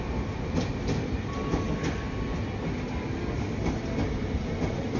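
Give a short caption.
Commuter electric multiple-unit train pulling in and slowing along the platform: a steady rumble of running gear, wheels clicking over rail joints, and short squealing tones coming and going.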